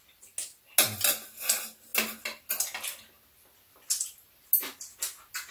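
Chopsticks and spoons clicking and scraping against stainless steel dishes and bowls during a meal: a rapid run of sharp clinks and clatters, busiest about half a second in and again near the end.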